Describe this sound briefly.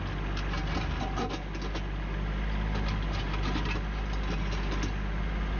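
Kubota B7100 compact tractor's small three-cylinder diesel running steadily to power a Bradco 3265 backhoe, as the steel bucket scrapes and digs through rocky hardpan, with stones grinding and knocking against it.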